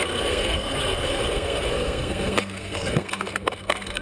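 Steady rumble of a bicycle on a crash-test rig rolling along an asphalt track. From about two and a half seconds in comes a rapid series of sharp knocks and clatters as the bicycle crashes.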